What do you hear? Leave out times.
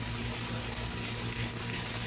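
Gloved hands kneading raw minced meat in a bowl and rolling it into balls between the palms: wet squishing and plastic disposable gloves rubbing and crinkling, in two long stretches of hiss with short rustles between them, over a steady low hum.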